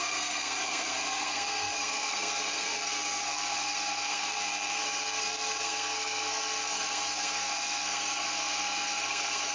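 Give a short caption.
Chinese mini lathe running under power, its motor and gear train giving a steady whine of several tones.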